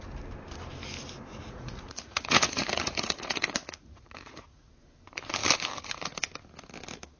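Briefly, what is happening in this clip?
Paper fast-food wrapper crinkling and rustling as it is handled and opened. The sound comes in several loud bursts, with quieter stretches between.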